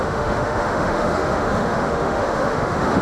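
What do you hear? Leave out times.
Air rushing over a small FPV model plane and its onboard camera microphone as it glides.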